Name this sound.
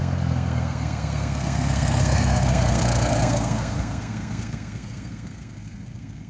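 light aircraft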